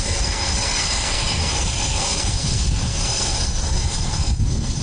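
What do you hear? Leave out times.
An F/A-18F Super Hornet's twin General Electric F414 turbofan engines running on the ground, with a loud steady whine over a deep rumble.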